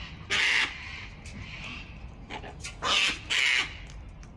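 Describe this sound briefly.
Sulphur-crested cockatoo screeching, harsh and loud.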